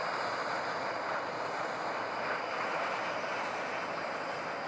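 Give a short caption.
A Tu-154M's jet engine spooling up.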